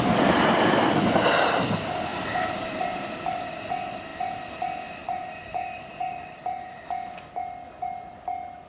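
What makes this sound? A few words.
crossing bell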